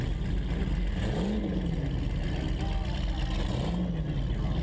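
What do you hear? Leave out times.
Twin Mercury 1350 engines of an MTI 48-foot catamaran running at low speed with a steady low drone.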